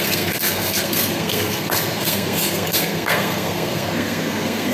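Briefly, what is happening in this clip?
Stone pestle pounding and grinding garlic, candlenut and spices in a stone mortar (ulekan and cobek), giving sharp stone-on-stone knocks: a couple spaced apart.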